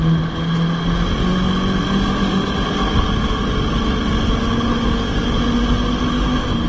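Ski-Doo 600 four-stroke snowmobile engine running under throttle, its pitch rising steadily as the sled speeds up along the trail.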